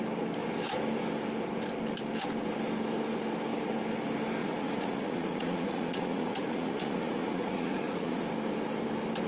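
Smith Corona Skyriter portable typewriter's carriage and margin-stop mechanism being worked by hand, giving about eight sharp metallic clicks at irregular intervals as the left margin is tested; the carriage still slips past the stop (overbanking). A steady hum runs underneath.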